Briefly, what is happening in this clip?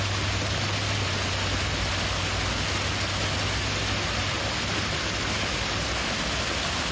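Small waterfall cascading over rocks: a steady, full rushing of falling water.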